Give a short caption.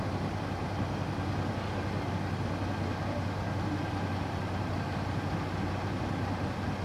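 Diesel railcar standing at the platform with its engine idling: a steady low hum.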